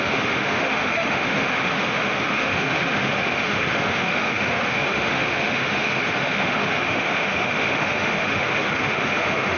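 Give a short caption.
Charcoal briquette production machinery, the extruder and belt conveyor, running steadily with an even mechanical noise and a constant high whine.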